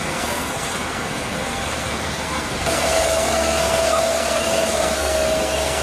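Tandem asphalt road roller's engine running steadily as the machine drives over fresh asphalt, a constant low hum. About two and a half seconds in it gets louder, with a steady whine on top.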